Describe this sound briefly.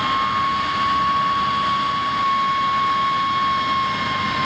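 Jet engine of a de Havilland twin-boom jet running with a steady high whine.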